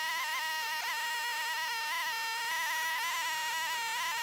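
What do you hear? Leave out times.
Gas chainsaw running at full throttle at a steady high pitch, ripping lengthwise through a cherry log on a chainsaw mill.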